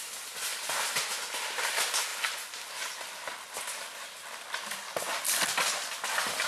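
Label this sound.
horse hooves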